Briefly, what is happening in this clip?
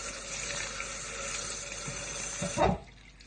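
Tap water running steadily onto anchovies in a plastic colander as they are rinsed by hand to wash off their scales.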